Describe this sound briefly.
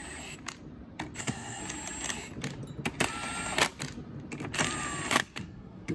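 Milwaukee M18 cordless impact wrench driving the ring gear bolts onto a differential carrier in a string of short hammering bursts, one bolt after another. Its motor whine rises and falls with each pull of the trigger.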